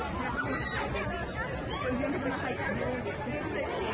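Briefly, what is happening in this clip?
Chatter of several people's voices talking over one another, too mixed to make out, over a steady low rumble.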